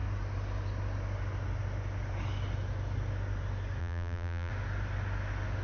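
Steady low hum of a motor vehicle engine running, over faint outdoor background hiss.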